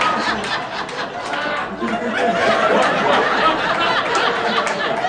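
Audience laughing, with scattered hand claps.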